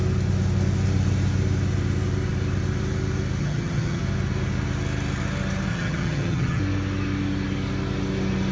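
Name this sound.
riding mower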